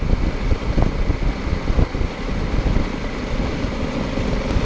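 Motorcycle riding at speed, with wind rushing and buffeting over the bike-mounted microphone and the engine and road noise running underneath.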